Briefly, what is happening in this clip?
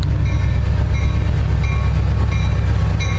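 Norfolk Southern diesel freight locomotives approaching and passing close, a steady heavy engine rumble with wheels on the rails.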